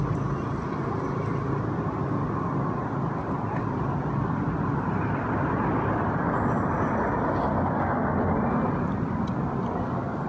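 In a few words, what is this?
engine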